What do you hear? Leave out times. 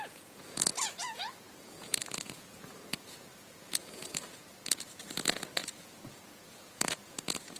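Budgerigars close to the microphone: scattered sharp clicks and taps, as from beaks pecking at the camera.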